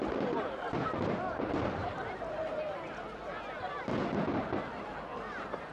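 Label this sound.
fireworks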